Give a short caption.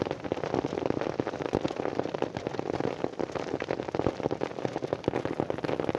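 Hailstorm: hailstones falling onto grassy pasture ground, a dense, steady clatter of countless small impacts.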